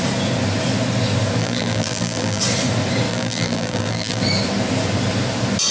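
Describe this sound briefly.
Onions cooking in an aluminium kadai on a gas stove, over a steady low rushing background, with occasional sharp clinks of metal against the pan.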